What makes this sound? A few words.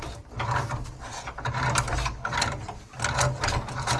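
hand tools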